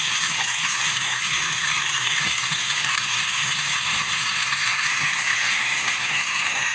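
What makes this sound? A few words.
crowd applause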